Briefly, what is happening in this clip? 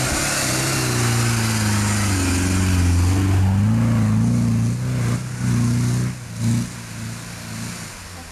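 Four-wheel-drive pickup's engine revving hard under load as it climbs a steep, loose-dirt slope, its pitch rising and falling with the throttle. Knocks and bumps come first.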